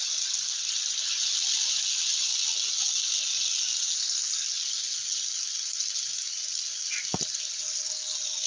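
Hot cooking oil sizzling steadily as kuih ros batter fries on and off a metal rose mould. There is one sharp click about seven seconds in, and the sizzling grows louder near the end.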